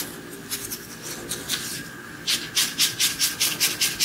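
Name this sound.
hand rubbing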